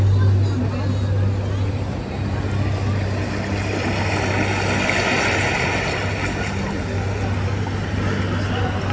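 A steady low hum runs throughout, with faint background chatter from people.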